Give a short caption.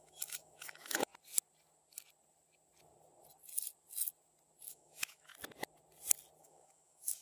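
Small plastic containers handled and tapped while sprinkles and polymer clay slices pour into a glass bowl of glue.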